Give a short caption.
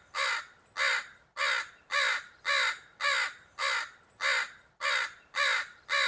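Crow cawing over and over.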